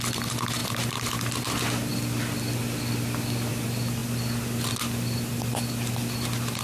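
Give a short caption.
A small knife blade sawing and scraping through the plastic hull of a 12-gauge shotgun shell, in four bursts of rapid scratchy clicks with two single sharp clicks between them.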